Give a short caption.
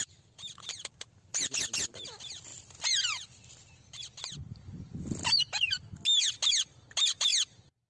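Rose-ringed parakeets calling: runs of short, high, shrill squawks with gaps between them, and now and then a clear whistle that drops in pitch.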